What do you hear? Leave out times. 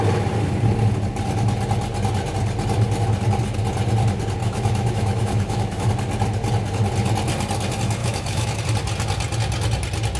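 Custom-built 1970 Ford Maverick's engine idling steadily through its open electric exhaust cutouts.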